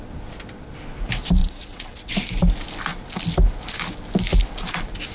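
Silicone spatula folding thick whipped egg batter in a glass bowl: wet squishing strokes with a soft thud about once a second, starting about a second in.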